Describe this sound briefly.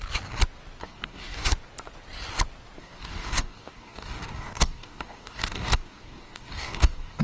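Hook knife carving out the hollow of a wooden bowl.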